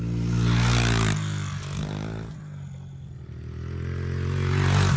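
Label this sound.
dirt bike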